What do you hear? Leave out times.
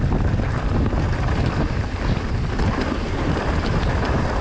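Wind buffeting the camera's microphone as a mountain bike rolls fast down a rocky dirt trail, with the tyres crunching over gravel and the bike rattling.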